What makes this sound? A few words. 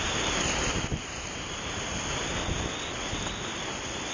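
rapids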